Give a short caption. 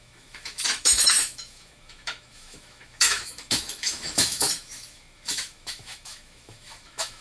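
Irregular metallic clinks and rattles of hand tools and bolts being handled.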